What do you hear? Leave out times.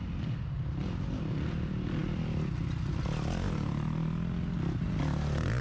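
Off-road dirt bike engines revving hard, swelling and fading several times as riders come past one after another, over the steady drone of other bikes on the course.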